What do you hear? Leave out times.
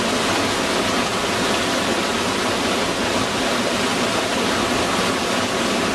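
A mountain waterfall pouring down a rock face.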